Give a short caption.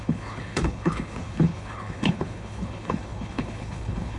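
Scattered small clicks, taps and rustles of hands working on wires and plastic parts in a Thetford cassette toilet's flush-pump compartment.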